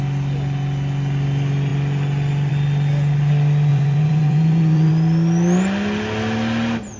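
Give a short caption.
12-valve Cummins diesel in a Dodge Ram making a full-throttle pull on nitrous, heard from inside the cab: the engine note climbs steadily with revs while a turbo whine rises to a very high pitch.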